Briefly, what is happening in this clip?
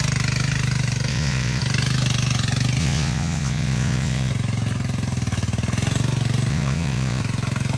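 A Honda Foreman ATV's single-cylinder four-stroke engine and a dirt bike's engine run at low speed as the machines crawl along a rough trail.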